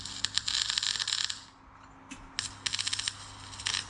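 Electric arc welding on steel plate: a crackling, spitting arc in three bursts. The first lasts about a second and a half, the second is a brief blip, and the third runs about a second and a half to the end, with a low hum under the welds.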